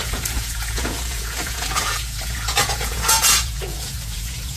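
Pot and utensils being handled: light scrapes and clinks, with a louder clatter just before three and a half seconds in.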